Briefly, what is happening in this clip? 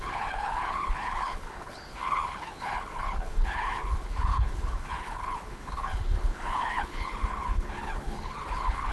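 A flock of common cranes calling in flight: many overlapping, repeated trumpeting calls.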